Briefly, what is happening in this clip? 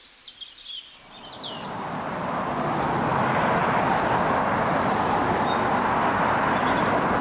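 A few bird chirps.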